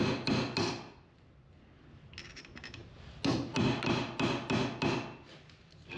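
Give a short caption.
Hammer striking a pin punch to drive the pin out of a steel roller chain link: bursts of quick metallic blows with short pauses.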